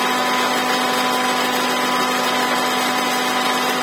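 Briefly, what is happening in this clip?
Elu 176 combination woodworking machine switched on.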